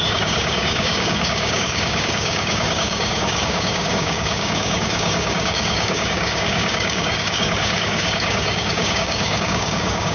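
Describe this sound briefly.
High-pressure washer running steadily, its pump motor humming under the hiss of the water jet as foam is rinsed off a car.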